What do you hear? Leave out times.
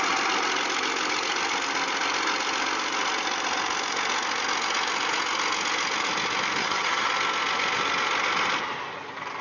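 Diesel engines of heavy road-construction machinery running steadily.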